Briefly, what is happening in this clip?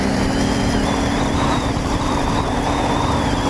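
TBS Discovery Pro quadcopter's electric motors and propellers buzzing, with wind rushing over the onboard microphone.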